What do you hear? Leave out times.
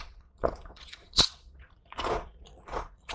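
Close-up eating sounds of people eating fried fish and rice by hand: irregular chewing, crunching and wet mouth clicks, with a few louder sharp crunches.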